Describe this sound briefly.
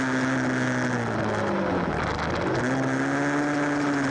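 Small four-stroke single-cylinder dirt bike engine under way on a trail ride, its revs rising and falling with the throttle.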